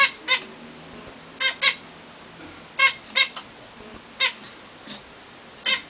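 Zebra finches giving short nasal calls, about eight in all, mostly in quick pairs every second or so.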